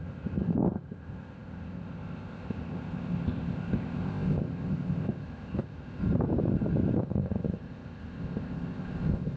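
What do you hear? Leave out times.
Diesel engines of a high-speed catamaran ferry running with a steady low drone as it pulls away from the dock, broken by irregular gusts of wind on the microphone.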